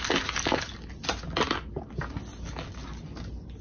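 Handling noise of thin crinkly material: a few short crinkles and crackles in the first two seconds, then fainter rustling.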